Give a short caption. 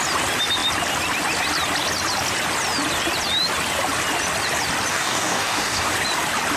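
Steady rush of a stream or small waterfall, with many small birds chirping high over it in short, thin calls scattered throughout.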